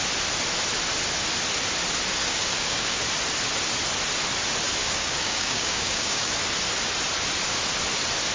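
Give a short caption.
Steady white noise: an even, unchanging hiss, brightest in the high end.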